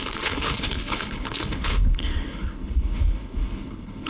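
Foil wrapper of a Leaf Draft football card pack crinkling and crackling as it is handled and opened, loud for about the first two seconds. After that comes softer rustling as the cards inside are slid apart.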